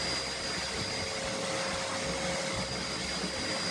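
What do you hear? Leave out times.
Eureka Forbes 20-litre wet-and-dry canister vacuum cleaner running steadily at full speed, its motor giving a constant whine over the rush of suction through a long extension wand.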